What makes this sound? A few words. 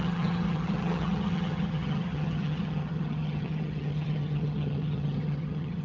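propeller aircraft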